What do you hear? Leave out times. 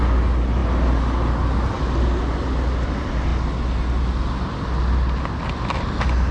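Street traffic noise: a steady low rumble of road vehicles.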